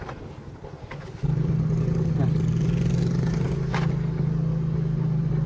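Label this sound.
motorcycle engine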